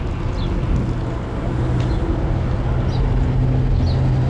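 Steady low rumble of wind and rolling noise while riding a bicycle, getting a little louder about halfway through, with a few faint high chirps.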